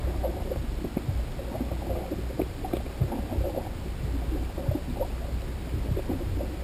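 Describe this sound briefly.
Underwater ambience heard through a submerged camera's waterproof housing: a low, muffled rumble with a few sharp clicks scattered through it.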